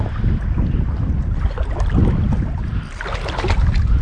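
Water sloshing and lapping right at the microphone around a wading angler, under a heavy low rumble of wind on the microphone, with a short flurry of splashing near the end.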